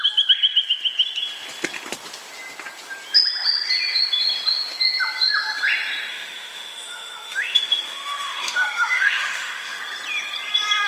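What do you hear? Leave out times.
Birds singing in a morning chorus: overlapping calls, trills and whistled phrases from several birds. It opens with a fast run of repeated falling notes.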